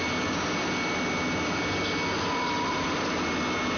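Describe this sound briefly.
CNC lathe with bar feeder running: a steady mechanical hum with a thin high whine that drops out and comes back.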